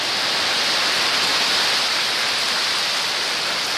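Falcon 9 first stage's nine Merlin 1D rocket engines at full thrust during liftoff: a loud, steady rushing noise with no breaks.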